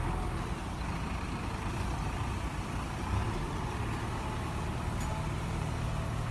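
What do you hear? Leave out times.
JCB 3DX backhoe loader's four-cylinder diesel engine running steadily as the machine drives across the yard, its note shifting slightly in pitch now and then.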